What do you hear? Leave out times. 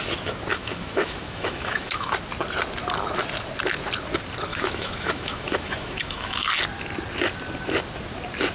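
A person biting and chewing crunchy som tam salad close to the microphone.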